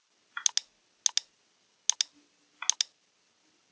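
Computer mouse button clicking four times, each a quick press-and-release double click, about three-quarters of a second apart.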